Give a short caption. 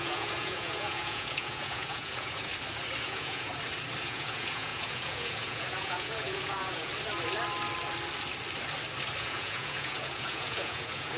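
Garden fountain water pouring from a stone urn onto rocks and into a small pond, a steady splashing.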